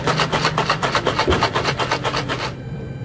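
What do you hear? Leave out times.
Iced drink shaken hard in a plastic cocktail shaker.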